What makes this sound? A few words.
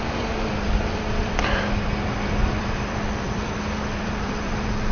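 motor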